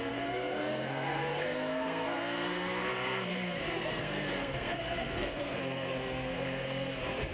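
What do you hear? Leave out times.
Pagani Zonda R's Mercedes-AMG V12 at racing speed, its engine note rising and falling in pitch over and over as the car accelerates and changes gear, over steady wind and road noise.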